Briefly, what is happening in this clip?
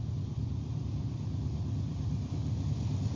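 Norfolk Southern diesel freight locomotives approaching and passing, the engines' low drone steadily growing louder.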